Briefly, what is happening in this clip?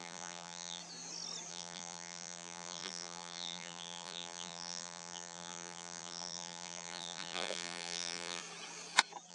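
Insects trilling steadily.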